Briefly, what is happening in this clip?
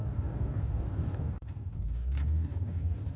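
Vehicle driving: a steady engine and road rumble with hiss.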